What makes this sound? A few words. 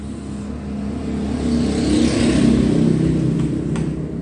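engine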